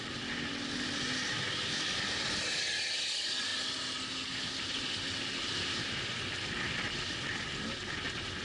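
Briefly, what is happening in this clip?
Car engine pulling hard on a track-day lap. Its pitch climbs slowly and steps to a new pitch several times.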